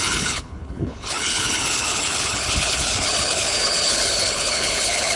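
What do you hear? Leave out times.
SHAWTY S0006 cordless drill boring into a small block of wood.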